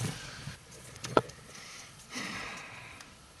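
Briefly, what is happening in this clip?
Pike being handled in a boat.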